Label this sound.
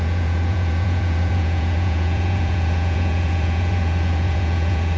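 car engine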